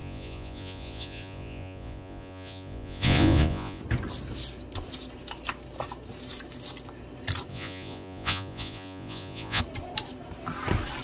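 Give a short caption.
Scattered small wet ticks and drips of lemon being squeezed over spice-rubbed fish fillets on a plate.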